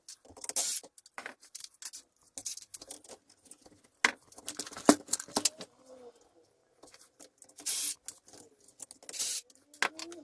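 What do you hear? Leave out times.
Irregular clicks, taps and scrapes of a hand tool and plastic and metal parts as a Traxxas X-Maxx RC truck's chassis is taken apart, with a few denser bouts of scraping and rattling.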